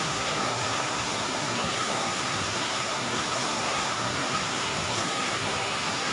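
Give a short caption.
Steady rushing of water from an artificial rock waterfall.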